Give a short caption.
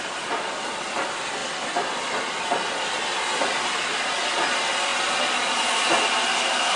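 Standing Southern Railway S15 class steam locomotive No. 825 hissing steam.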